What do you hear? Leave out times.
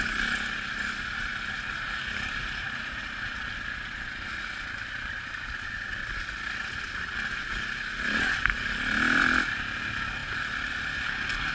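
KTM dirt bike engine running continuously under way on a gravel track, with a low rumble and a few brief louder surges along the way.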